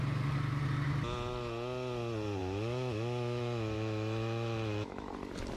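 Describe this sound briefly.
Yamaha snowmobile's two-stroke engine running under way on a trail.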